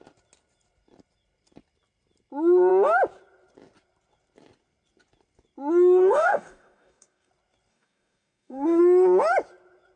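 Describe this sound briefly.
Spotted hyena whooping.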